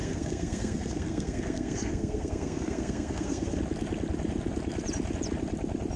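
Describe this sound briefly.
A small engine running steadily with a fast, even low pulse.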